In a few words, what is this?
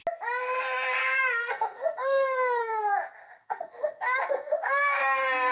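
baby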